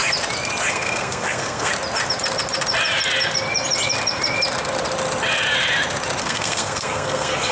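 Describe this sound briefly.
Wood duck ducklings peeping in quick high-pitched runs.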